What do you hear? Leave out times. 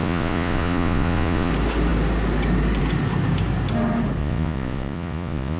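A heavy truck's engine runs close by among road traffic.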